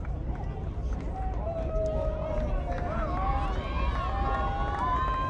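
A group of voices shouting and yelling together, growing louder and more sustained from about one and a half seconds in, over a steady low rumble.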